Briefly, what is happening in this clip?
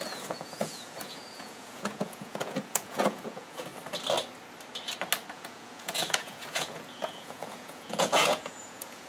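A plastic wheelbarrow tub handled while a zip tie is threaded through a bolt hole: scattered knocks, taps and scrapes on the plastic.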